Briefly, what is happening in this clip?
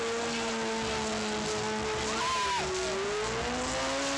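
Stunt sport motorcycle engine held at high revs during wheelie stunts, its pitch slowly rising and falling as the throttle is worked.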